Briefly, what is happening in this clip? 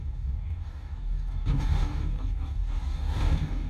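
Demolition-derby vehicle's engine running and revving with a heavy low rumble, heard from inside its gutted cab, with several sharp knocks and clatters of loose metal.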